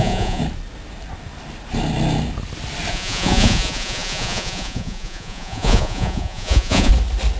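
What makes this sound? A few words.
animal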